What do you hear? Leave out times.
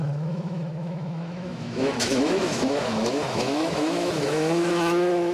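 Rally cars driven flat out on gravel stages, one after another. The engines rev hard and shift up and down in pitch through gear changes, and each close pass brings a loud rush of tyre and gravel noise.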